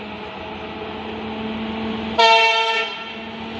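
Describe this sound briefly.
An Indian Railways diesel locomotive hauling a goods train approaches at speed, its engine drone growing steadily louder.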